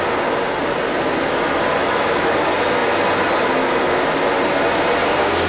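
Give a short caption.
Hyundai Veloster Turbo's 1.6-litre turbocharged four-cylinder making a dyno pull on the rollers, in a baseline run without nitrous.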